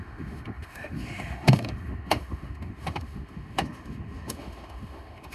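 Scattered clicks and clacks of hands and tools working loose parts in a car's engine bay, about half a dozen sharp ones, the loudest about one and a half seconds in.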